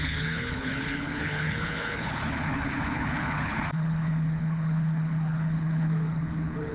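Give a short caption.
Nissan GTR R35's twin-turbo V6 pulling hard in a roll race. Its pitch rises through the gears in several stretches, separated by abrupt changes to a steady engine drone.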